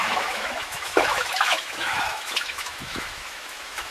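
Muddy water sloshing and splashing as a plastic bucket is dipped and filled, with a few light knocks; it quietens over the last second or two.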